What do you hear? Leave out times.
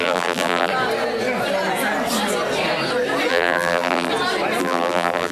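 Congregation chatter: many people talking at once in overlapping conversations, a steady hubbub of voices filling a large room.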